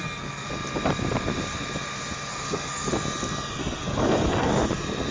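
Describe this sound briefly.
Fire engine's engine and water pump running steadily: a drone carrying several steady whining tones.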